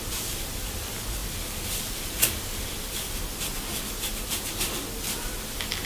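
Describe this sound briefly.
Fingernails and a thin wooden pick scratching and picking at a dry, dandruff-flaked scalp through short hair. The sound is soft, irregular dry scratches and small crackling clicks over a steady hiss.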